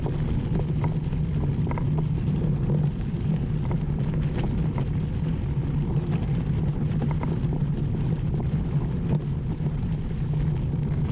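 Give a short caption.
Steady wind rumble on the microphone of a mountain bike's action camera during a fast descent, with scattered clicks and rattles from the tyres rolling over loose gravel.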